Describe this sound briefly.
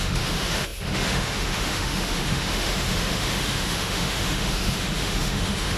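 Heavy rain pelting a moving car's roof and windscreen, heard from inside the cabin over a steady low road rumble.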